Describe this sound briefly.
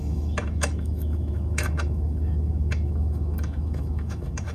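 Irregular small metallic clicks and taps as a bolt on a Honda Helix scooter's final drive case is handled and turned by hand, over a steady low hum.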